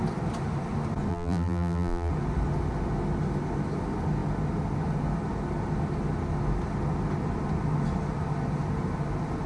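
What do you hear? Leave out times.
Steady cabin noise of a Boeing 737-8 MAX taxiing, with its CFM LEAP-1B engines at low taxi thrust: an even rumble with a low hum.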